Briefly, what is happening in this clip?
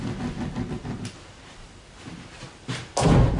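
A handful of knocks and clunks from someone moving about and handling things off to one side.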